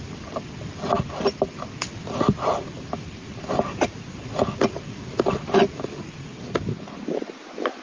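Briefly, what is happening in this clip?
Knife cutting raw meat on a wooden cutting board: irregular knocks of the blade against the board, with short scraping slices in between.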